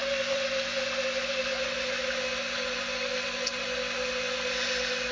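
Steady hum at one pitch over an even background hiss, with a single faint high click a little past halfway.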